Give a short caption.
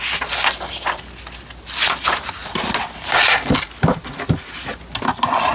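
Pages of an old paperback book being handled and turned by hand, with irregular paper rustling and a few sharp light taps and clicks.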